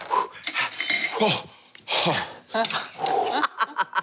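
Short vocal exclamations and laughter, with light clinking of cutlery and glassware; near the end comes a quick run of short, evenly spaced pulses.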